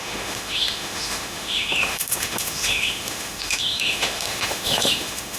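Birds chirping: short, high calls repeating every second or so, with a few sharp clicks in between.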